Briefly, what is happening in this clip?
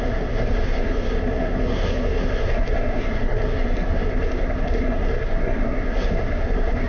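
Diesel railcar's engine idling steadily, a constant low hum heard from inside the passenger cabin while the train stands at the station.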